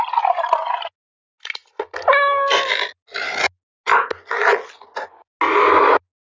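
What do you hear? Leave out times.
A string of short, cut-together kitchen sounds: an electric hand-blender chopper whirring in brief bursts, with knife cuts and knocks on a wooden cutting board between them.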